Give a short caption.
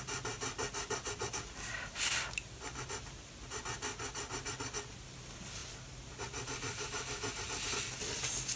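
Coloured pencil scratching faintly on toothy mixed-media paper in quick runs of small circular strokes.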